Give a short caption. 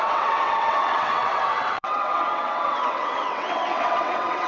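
Basketball game play in a large gym: a ball bouncing on the hardwood floor, sneakers squeaking, and players' and spectators' voices.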